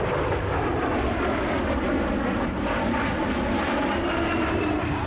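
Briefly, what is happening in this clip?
Loud jet noise from an F/A-18E Super Hornet's twin General Electric F414 turbofans as the jet passes close overhead.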